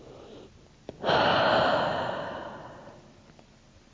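A woman's deep breath: a faint inhale, a small click, then a long open-mouthed exhale, a sigh that starts loud and fades away over about two seconds.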